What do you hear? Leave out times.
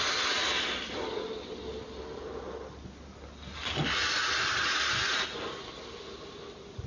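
Vaping on a MOSFET box mod with a dripping atomiser coiled at 0.18 ohms.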